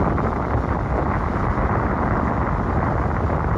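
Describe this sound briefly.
Steady wind buffeting the microphone aboard a boat on open water, a dull rumbling rush with no clear engine note.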